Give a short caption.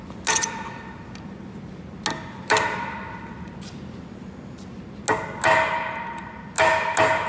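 Sharp metal-on-metal taps with a ringing tone.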